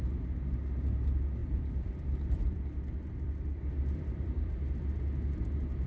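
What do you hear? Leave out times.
Steady low rumble of a car driving at highway speed, heard from inside the cabin: engine and tyre road noise.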